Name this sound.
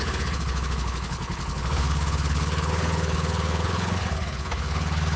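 UTV engine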